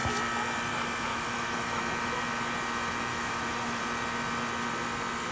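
Steady hum over an even hiss, a few faint clicks shortly after the start.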